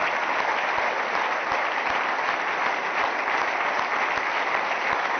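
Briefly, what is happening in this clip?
Loud, sustained applause from a large audience of delegates clapping.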